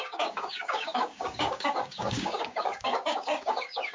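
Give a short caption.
A flock of native chickens clucking, a quick run of short clucks.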